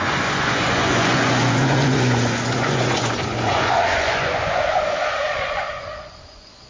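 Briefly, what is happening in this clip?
Rally cars driven flat out on a tarmac stage.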